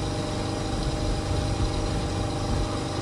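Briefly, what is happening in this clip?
Car engine idling: a low, steady hum.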